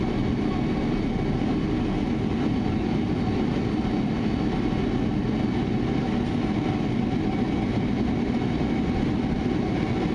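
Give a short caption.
Boeing 767 turbofan engines at takeoff thrust, heard from inside the cabin by the wing: a loud, steady engine noise with faint whining tones on top, unchanged through the takeoff roll, liftoff and initial climb.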